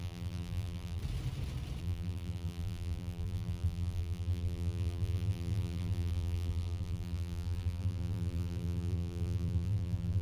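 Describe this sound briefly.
Car engine and tyre noise heard from inside the cabin while driving, with heavy rain and hail hitting the car as a steady hiss. The engine note rises several times as the car accelerates.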